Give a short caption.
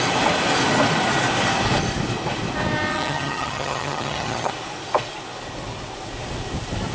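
Tungipara Express passenger coaches rolling past close by, their wheels rumbling and clicking over the rail joints.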